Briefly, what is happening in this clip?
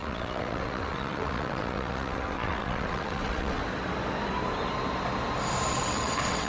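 Distant jet engines of a Boeing 777 taxiing.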